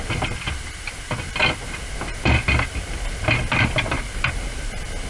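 Irregular light clicks and knocks, about a dozen, as a plastic kayak seat and its straps are handled and lifted out of a plastic kayak's cockpit, over a low steady rumble.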